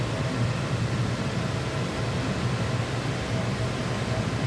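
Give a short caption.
Liebert DS computer-room air conditioner running: a steady rush of air from its blower fans with a low machinery hum and a faint steady whine. The unit is running on compressor 1 only, with compressor 2 off.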